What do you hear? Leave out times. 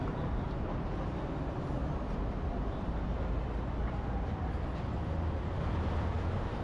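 City street traffic noise: a steady hum of passing vehicles.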